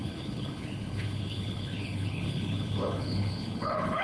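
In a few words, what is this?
rooster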